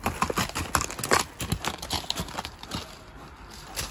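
Horse's hooves striking a dirt track in quick, irregular hoofbeats, thinning out after about three seconds as the horse comes to a halt.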